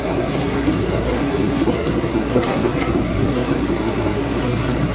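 Tobu Railway electric train running at speed, heard from inside the carriage: a steady wheel-and-rail running noise, with a couple of faint clicks from the rail joints about halfway through.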